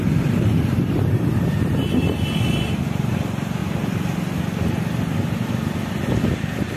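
Motorcycle engine running at steady road speed, heard from the rider's seat with road noise. A short high beep sounds about one and a half seconds in.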